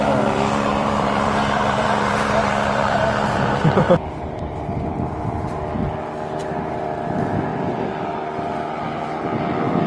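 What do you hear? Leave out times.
A paramotor's backpack engine and propeller running overhead with a steady buzzing note.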